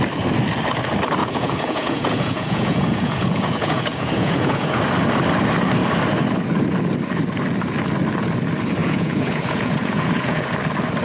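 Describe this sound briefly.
Steady rushing wind noise on a bike-mounted action camera, mixed with the rolling noise of a mountain bike ridden along a dirt trail.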